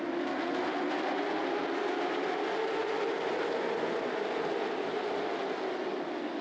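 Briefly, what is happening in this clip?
A pack of late model stock cars' V8 engines running together around a short oval.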